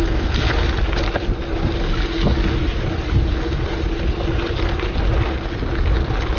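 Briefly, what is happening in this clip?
Wind buffeting the microphone on the move, with a steady hum and a few faint clicks.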